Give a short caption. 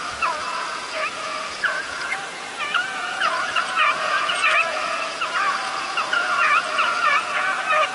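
A pack of rabbit hounds baying on a rabbit's trail, many short overlapping cries in a continuous chorus.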